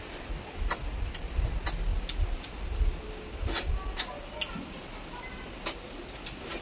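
Irregular sharp clicks and clinks of cooked snail shells against a steel plate as they are picked through by hand.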